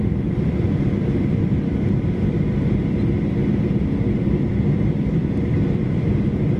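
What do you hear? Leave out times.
Steady cabin noise of a Boeing 737-800 on approach, heard from a window seat beside the wing: the CFM56 jet engines' drone and the rush of airflow, with a steady low hum and a faint higher whine.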